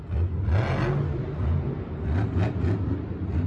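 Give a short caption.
Monster trucks' supercharged V8 engines revving hard and easing off again and again, the pitch rising and falling in repeated surges as they take the dirt jumps and pull wheelies.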